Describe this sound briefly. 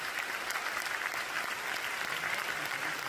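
Concert-hall audience applauding: dense, sustained clapping that swells slightly.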